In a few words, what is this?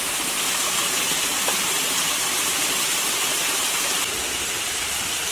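waterfall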